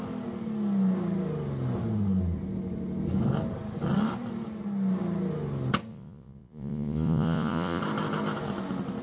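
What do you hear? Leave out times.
Ford Sierra Cosworth exhausts.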